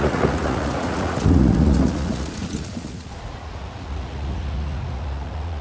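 Thunder rumbling over rain, with a louder roll about one and a half seconds in, then fading to a low rumble.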